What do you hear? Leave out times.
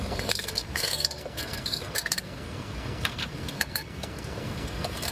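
A cloth pouch rustles as a small stainless steel camping pot is unwrapped and handled.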